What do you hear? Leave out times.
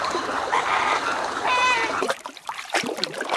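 Flamingos calling and splashing in shallow water.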